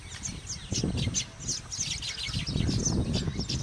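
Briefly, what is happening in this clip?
Baya weaver birds chirping and chattering.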